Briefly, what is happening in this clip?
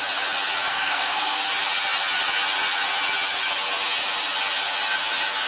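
Shower running.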